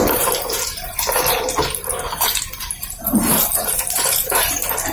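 Wooden spatula stirring and scraping roasting garlic, chana dal, curry leaves and dried red chillies around a kadhai: irregular scratchy scrapes and rattles over a faint hiss.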